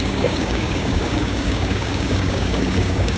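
Water pouring steadily over a spa's spillway into the pool, flowing well.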